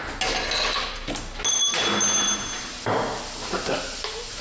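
Metal hand tools clanking and scraping against the rusted exhaust pipe flange and bolts under the car. There is a string of knocks and grating, with one short metallic ring a little under two seconds in.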